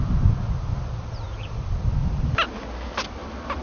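A low rumble for the first two and a half seconds that cuts off suddenly, then a bird giving short calls about two a second.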